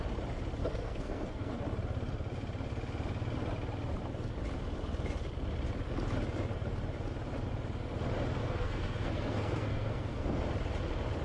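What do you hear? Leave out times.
Motorcycle engine running as the bike is ridden along a rough lane, with road and wind noise.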